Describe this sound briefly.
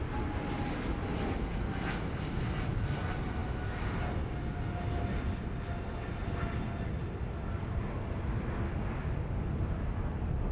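Boeing 777-300ER's GE90 turbofan engines at takeoff power: a heavy low rumble on the takeoff roll. After liftoff a whine over the roar slowly falls in pitch as the jet climbs away.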